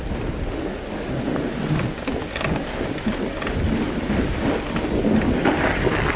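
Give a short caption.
Fat bike tyres rolling over snow, a steady hiss of tyre noise.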